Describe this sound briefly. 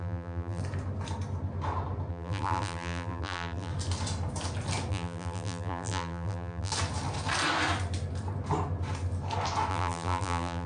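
Red plastic backing film of tubular gluing tape being peeled out from under a tubular tyre on a carbon rim: scattered crinkles and rustles of the film.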